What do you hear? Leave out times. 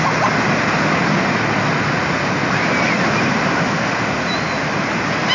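Gulls calling in short squawks over a steady wash of surf.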